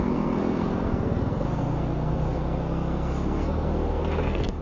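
Yamaha Nouvo scooter's small single-cylinder engine running steadily while riding, with wind and road noise on the microphone. A sharp click comes a little before the end.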